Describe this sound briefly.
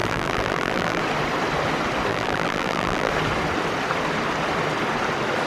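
Water rushing down a small rocky waterfall in a steady, even rush.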